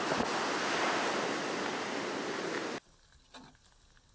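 Wind buffeting the microphone over surf breaking on an ocean beach, with a couple of stronger gusts early. It cuts off suddenly about two and a half seconds in.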